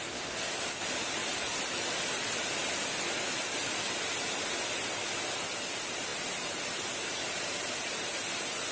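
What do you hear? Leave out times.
Heavy tropical rain falling steadily on wet ground and puddles, an even, unbroken hiss.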